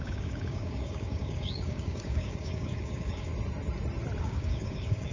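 Outdoor field ambience: a steady high-pitched insect drone over a low rumble, with a short bird-like chirp about one and a half seconds in.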